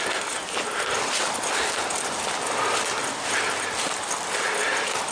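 Footsteps of a person walking, faint short steps about twice a second.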